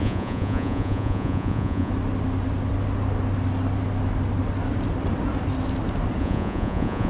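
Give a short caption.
A train running on the elevated railway tracks overhead: a steady low hum with city street noise and passers-by talking.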